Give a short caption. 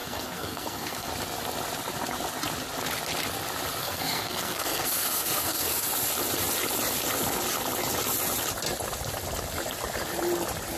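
Fish curry gravy boiling and bubbling in an iron kadai.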